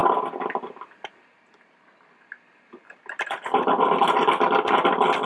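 Melitta Gevalia BCM-4C four-cup drip coffee maker gurgling mid-brew as its heater pushes hot water up to the filter. The gurgling dies away about a second in and starts again about three and a half seconds in.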